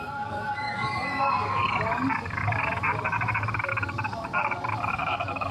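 A scare actor's throaty, croaking growl: a rapid rattling rasp held for about four seconds from about two seconds in, after a few shorter gliding vocal sounds.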